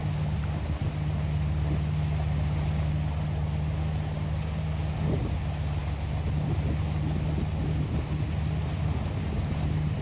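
Wakesurfing tow boat's engine running steadily under way, a low even drone, with water rushing past the hull and wind buffeting the microphone.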